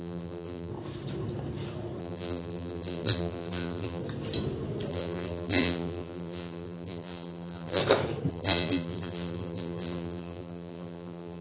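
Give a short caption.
Eating rice and curry by hand from a stainless steel plate: fingers mixing and scooping the wet food, with scattered sharp clicks and scrapes against the metal plate, over a low steady hum.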